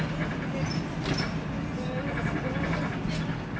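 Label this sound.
bus engine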